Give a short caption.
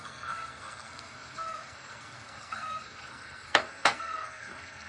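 Metal spatula scraping and knocking against a steel kadhai while stirring thick wheat-flour halwa, with several sharp clanks spread through.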